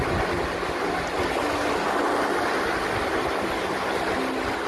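Shallow sea surf washing steadily over a sandy beach, with water swishing around the legs of someone wading through it.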